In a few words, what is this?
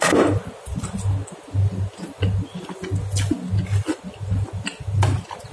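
chewing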